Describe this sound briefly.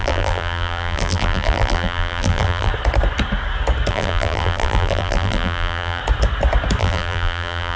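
Typing on a computer keyboard.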